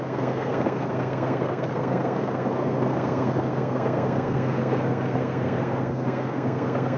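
Passenger car ferry under way: a steady low engine hum with the rush of wind and water over the deck.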